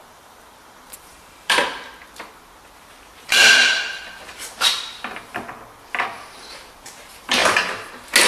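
A series of sharp metallic clanks and knocks from a manual sheet-metal folder as a small steel workpiece is set and clamped in it for a bend. The clanks come at irregular intervals, about six in all; the loudest comes about three and a half seconds in and rings briefly.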